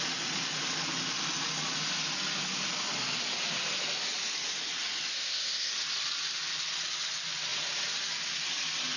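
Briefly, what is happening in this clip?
Model trains running on a model railway layout: a steady whirring hiss of small electric locomotive motors and wagon wheels rolling on the track.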